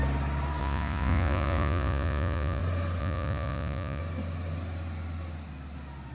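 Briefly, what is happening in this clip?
Engine of a small tracked rice-sack carrier running under load, its speed stepping up and down several times as it drives along.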